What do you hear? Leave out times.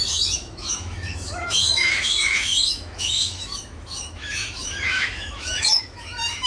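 Lories in an aviary giving many short, harsh squawks and screeches.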